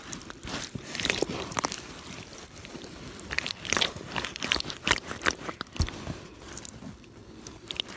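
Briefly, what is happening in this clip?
Mitsuuma rubber boots squelching and sucking in deep, wet mud, giving an irregular run of wet squishes and crackles.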